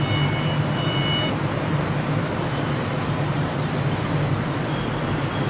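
CNC lathe running with a steady low hum during its first function test after power-up.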